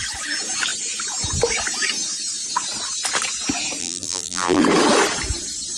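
A hooked trairão (giant wolf fish) thrashing in shallow creek water against the line. There is light sloshing and small ticks at first, then one loud splash about four and a half seconds in.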